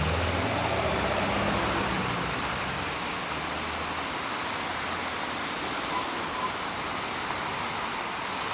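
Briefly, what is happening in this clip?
City road traffic on a wet road: a steady hiss of tyres on wet asphalt.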